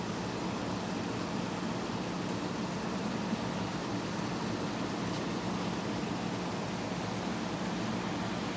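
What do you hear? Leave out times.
Steady, even hiss of aquarium aeration and filtration: water and air bubbling through the fish tanks, with a low steady hum underneath.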